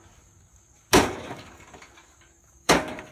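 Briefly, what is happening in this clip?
Sledgehammer blows on an old grill.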